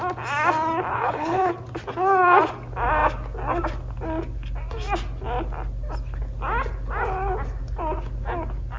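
One-day-old Labradoodle puppies squealing and whimpering as they nurse: many short, high, wavering cries in quick succession. A low steady hum runs underneath.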